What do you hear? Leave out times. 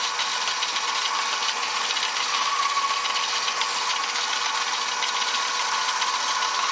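Small metal lathe running steadily at low speed while a round-nose boring bar takes a light cut inside a steam engine cylinder, the carriage fed in by hand.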